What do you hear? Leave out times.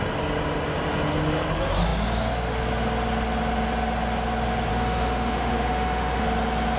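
Heavy diesel engine running.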